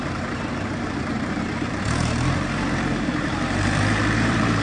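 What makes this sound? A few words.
tractor engine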